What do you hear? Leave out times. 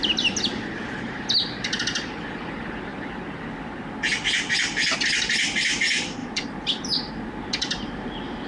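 Magpie giving its harsh chattering alarm call.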